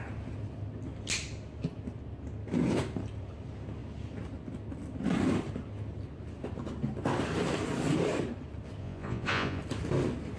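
Cardboard box being handled and opened on a hard tabletop: a few dull knocks of the box against the table, a rough rustling scrape of cardboard lasting about a second, then two sharp clicks.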